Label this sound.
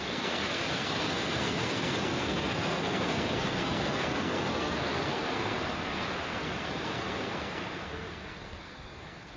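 rushing noise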